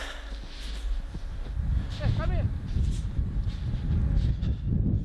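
Wind buffeting the camera microphone as a loud low rumble, with a few breathy swishes and a short run of pitched calls about two and a half seconds in.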